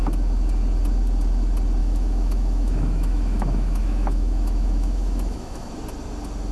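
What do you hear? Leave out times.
A car's engine idling, heard from inside the cabin.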